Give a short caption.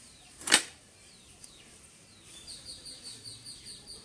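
Small metal clicks from hand tools and copper filigree wire being worked.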